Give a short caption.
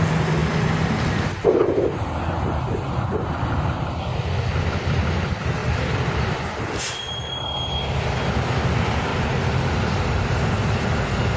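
City transit buses pulling away and driving past in street traffic.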